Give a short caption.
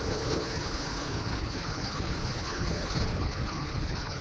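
Loud, steady rush of water and a rider sliding down an enclosed plastic water slide tube, close on the microphone.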